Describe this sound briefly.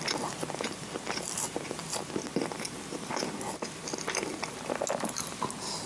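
Close-miked biting and chewing of a moist chocolate scone dipped in syrup, with many small irregular mouth clicks and soft crunches.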